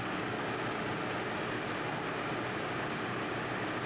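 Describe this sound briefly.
A steady, even drone of motors running on the fireground, unbroken and without knocks or voices.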